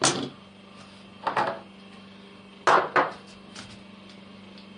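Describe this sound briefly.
De'Longhi EC 270 pump espresso machine.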